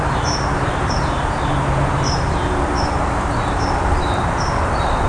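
Crickets chirping: short high chirps at two slightly different pitches, repeating about every two-thirds of a second, over a steady low background hum. A brief thump near the end.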